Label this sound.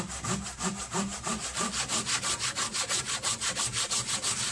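hand saw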